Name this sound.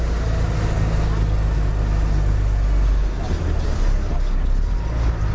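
truck engine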